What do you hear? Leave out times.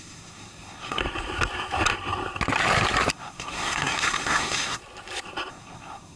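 Wind rushing over the camera microphone of a tandem paraglider coming in to land.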